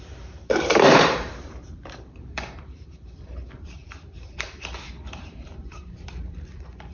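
Handling noise from a Canon EOS M50 mirrorless camera body and its lens as the lens is being fitted: a brief loud burst of handling noise about a second in, then scattered light clicks and taps of plastic and metal parts.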